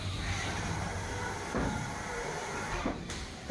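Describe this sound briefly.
Haas SL40T CNC lathe cycling through a program over a steady machine hum: sharp clunks as the tool turret moves and locks, and high whines as the axes rapid.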